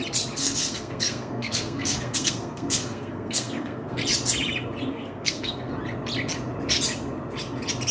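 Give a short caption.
Budgerigars chattering: a dense run of short, high-pitched chirps and squawks.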